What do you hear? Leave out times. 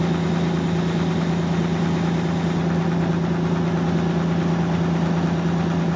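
Sawmill engine running steadily under a constant machine noise, its pitch holding level.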